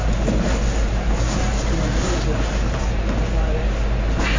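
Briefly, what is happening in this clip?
Cardboard shipping box being handled and worked open: irregular scraping and rustling of the cardboard.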